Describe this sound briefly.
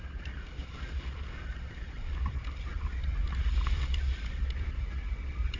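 Low rumble from a helmet-mounted camera moving with the wearer.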